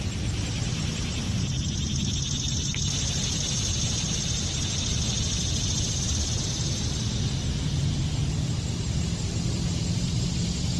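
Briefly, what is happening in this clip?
Steady outdoor background rumble.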